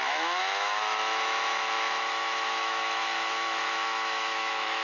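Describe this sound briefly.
Small model diesel engine in a gauge 1 Class 47 diesel-electric locomotive, just started, running fast and steady.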